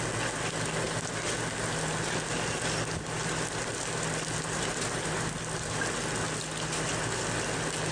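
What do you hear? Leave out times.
Heavy downpour of rain mixed with large, baseball-sized hail: a dense, steady hiss of rain with scattered sharp knocks of hailstones striking the ground and hard surfaces. A low hum runs underneath.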